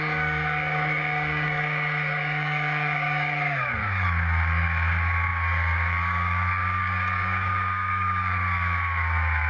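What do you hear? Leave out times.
Brushless electric motor and propeller of an RC plane.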